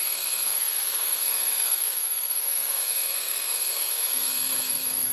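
High-speed rotary tool running steadily with a high-pitched whine, its grinding bit working down the protruding lip of a ceiling electrical box so the light fixture's base will sit flat.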